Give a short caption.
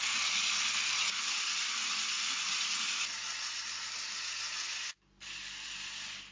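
Electric stick blender running in a steel bowl of thick yellow batter, a steady motor whir.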